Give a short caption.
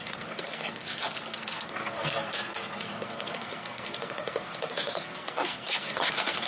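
Steel masonry trowel scraping and tapping as mortar is spread and patted onto a sand dome form, in a run of short irregular clicks and scrapes.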